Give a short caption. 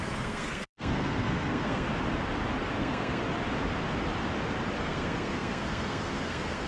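Heavy rain pouring steadily on the ground and trees.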